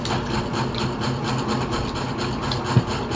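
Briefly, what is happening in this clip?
A steady low machine hum made of several fixed tones.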